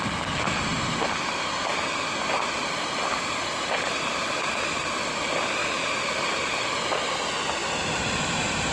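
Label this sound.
footsteps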